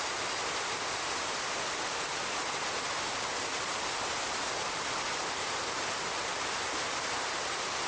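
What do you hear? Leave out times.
Steady rushing of river water, an even unbroken noise.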